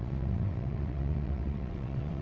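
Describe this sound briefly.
Inside a moving MTR M-Train subway car.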